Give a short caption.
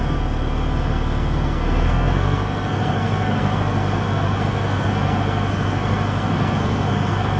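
Excavator diesel engine running steadily while its hydraulics lift the swing motor out on a chain.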